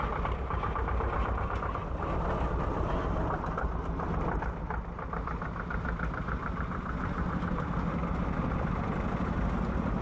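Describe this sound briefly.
Engines of vintage tractors chugging past one after another at low speed, with a steady rapid pulse of firing strokes.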